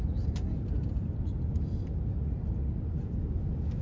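Steady low rumble of cabin noise inside an Airbus A350 descending to land: engine and airflow noise heard from a passenger seat, with a few faint clicks.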